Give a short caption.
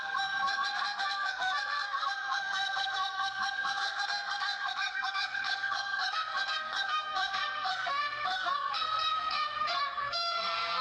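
A goose call being blown in a competition calling routine. Two separate honks come first.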